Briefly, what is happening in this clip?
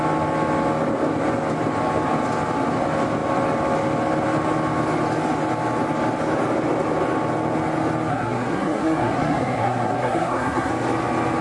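Onboard running sound of a 413 series electric multiple unit under way: traction motors and gears humming in several steady tones over the rumble of wheels on rail, heard from inside the car.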